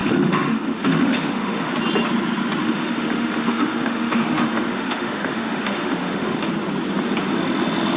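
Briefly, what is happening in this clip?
Komatsu hydraulic excavator's diesel engine running as it works, with a few sharp knocks of rubble dropping into a steel dump-truck bed.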